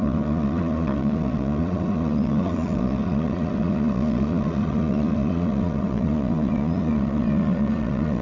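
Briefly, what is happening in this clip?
JCB 3DX backhoe loader's four-cylinder diesel engine running steadily at constant speed while the backhoe digs soil.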